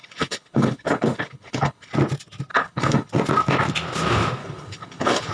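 Cut plywood pieces being handled and set down on a wooden table-saw top: a run of irregular light knocks and scrapes, thickest in the first half and a couple more near the end.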